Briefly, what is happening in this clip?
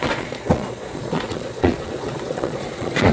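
Food preparation at a kitchen sink: irregular clicks and knocks of things being handled.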